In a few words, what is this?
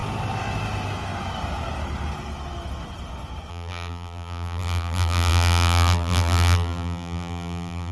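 tractor engine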